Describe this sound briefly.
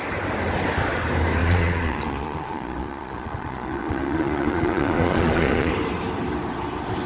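Road traffic going by on a busy multi-lane road.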